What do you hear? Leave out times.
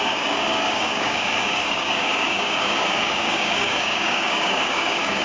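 12 V electric winch motor running steadily under load, lowering a wooden wheelchair platform lift on its cables.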